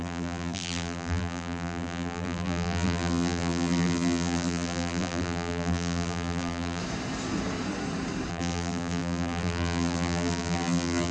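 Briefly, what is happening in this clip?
Cabin sound of a MAN Lion's Classic city bus on the move: its CNG engine runs with a whine that glides up and down in pitch and climbs as the bus picks up speed. The uploader puts this whine down to a noisy differential.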